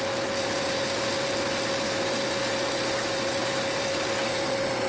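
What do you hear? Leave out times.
Metal lathe running at a steady speed with a constant whine, spinning an aluminum bar in its chuck for light trial cuts.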